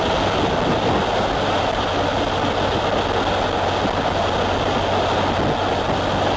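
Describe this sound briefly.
Motorcycle cruising at steady road speed: a steady engine drone mixed with the rush of wind and road noise on the bike-mounted camera's microphone.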